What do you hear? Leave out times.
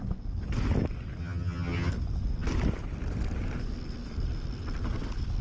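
Wind buffeting a bike-mounted camera's microphone, with the rumble and rattle of a YT Jeffsy mountain bike's tyres rolling fast over gravel and dirt.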